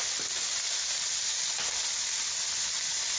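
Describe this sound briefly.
Diced chicken breast and vegetables sizzling steadily in a hot frying pan.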